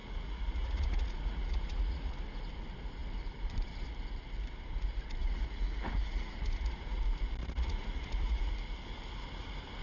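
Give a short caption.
Wind buffeting the camera microphone as a steady low rumble, over the wash of breaking surf that swells and eases.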